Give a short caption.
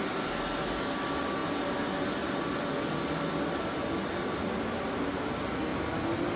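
Electric multiple unit moving through the platform, its wheels rumbling on the rails.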